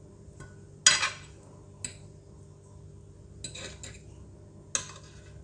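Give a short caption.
Metal spoon and fork clinking and scraping against a ceramic plate while breaking into a grilled mackerel fillet: a dozen or so light, scattered taps.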